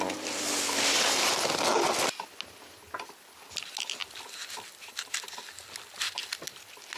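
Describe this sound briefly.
Close-up handling noises.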